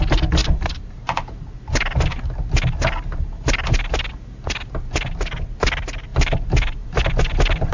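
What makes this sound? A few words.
tapping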